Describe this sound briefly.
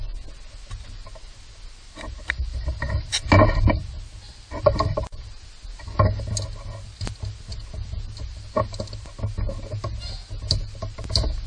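Hand-work noises in a car's engine bay: irregular clicks, knocks and rattles of hoses and parts being handled.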